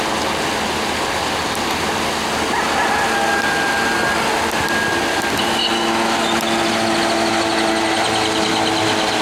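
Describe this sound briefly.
Steady rush of a shallow river running over stones.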